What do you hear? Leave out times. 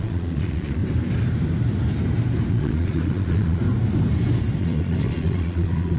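BNSF double-stack intermodal freight train rolling past: a steady low rumble of steel wheels on rail that grows slowly louder.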